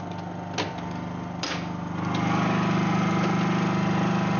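Honda EU2000i inverter generator's small single-cylinder four-stroke engine running steadily, muffled inside a plywood baffle box. Two sharp metal clicks from the box's lid latch come about a half and one and a half seconds in. Then the engine grows louder as the lid is lifted, just under halfway through.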